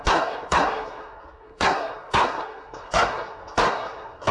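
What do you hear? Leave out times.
Glock 17 9mm pistol fired in rapid strings.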